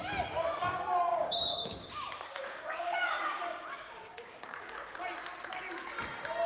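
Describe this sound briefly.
Live basketball game in a reverberant gymnasium: the ball bouncing on the hardwood court amid players' and spectators' voices.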